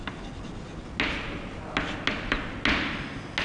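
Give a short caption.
Chalk writing on a chalkboard: a series of sharp, uneven taps as the chalk strikes the board, with faint scraping between them.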